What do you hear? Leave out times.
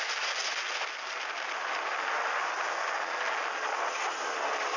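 Snowmobile engine running under throttle across snow, nearly buried in a steady rushing noise of wind and snow.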